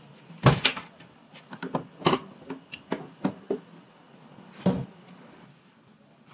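Whole spices frying in foaming oil in a steel pan: irregular sharp pops and crackles over a faint sizzle, clustered in the first four seconds with one more loud pop about five seconds in.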